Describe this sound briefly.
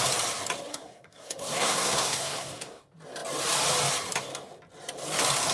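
Silver Reed punchcard knitting machine knitting lace: the carriage is pushed back and forth along the metal needle bed, a mechanical running noise on each pass with a brief pause at each end.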